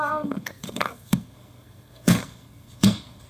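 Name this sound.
knocks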